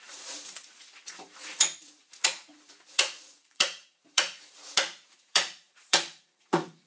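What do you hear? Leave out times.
Axe blade chopping into the side of a log being hewn square.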